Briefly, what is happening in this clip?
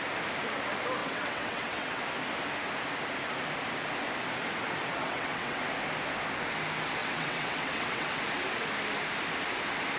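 Rainwater pouring through a roof that has caved in under heavy rain, a loud steady rush of falling water.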